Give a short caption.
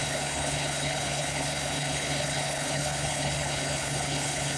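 Kubota BX25D compact tractor's three-cylinder diesel engine running at a steady speed while the backhoe and its stabilizers are worked.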